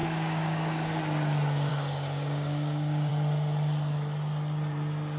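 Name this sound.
car engine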